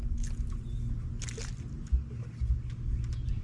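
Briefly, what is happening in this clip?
Water sloshing against a bass boat's hull.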